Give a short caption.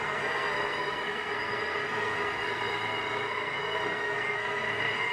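Kingston HD 26x60 geared-head engine lathe running under its 15 hp main drive motor, with a steady whine from the headstock gearing.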